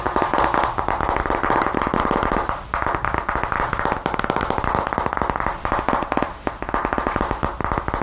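Rapid fingernail tapping on a black plastic makeup powder compact, many quick taps a second with a short break about three seconds in.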